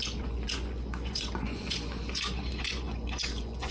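A person chewing and eating pork bone soup up close, with short sharp mouth clicks and smacks about twice a second, the sharpest a little past three seconds in.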